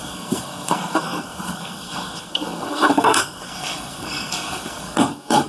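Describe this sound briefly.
Small poster-paint jars being handled and set down on a paper-covered table.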